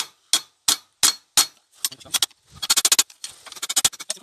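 Hammer blows on a screwdriver held against a rusted steel tube fitting, knocking at a seized, corroded joint: five sharp metallic strikes about three a second, then a quick run of lighter clinks about three seconds in.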